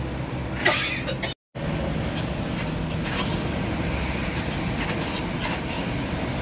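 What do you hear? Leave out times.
Intercity coach bus running at speed: a steady engine drone and road rumble.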